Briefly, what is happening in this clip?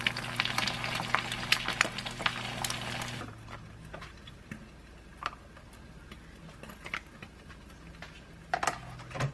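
Kitchen scissors snip and clink against a glass bowl a few times.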